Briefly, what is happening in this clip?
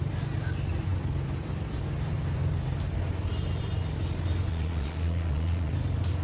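Steady low rumble, like a running engine or traffic, with a few faint sharp snips of hair-cutting scissors.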